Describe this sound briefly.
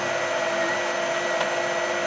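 Combine harvester running, heard from inside its closed cab: a steady whirring hum with several high whine tones and a few light clicks.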